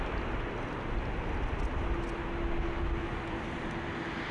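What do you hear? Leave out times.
Boeing 777-300ER's GE90 turbofan engines on landing: a jet whine with engine tones sinking a little in pitch through the flare and touchdown.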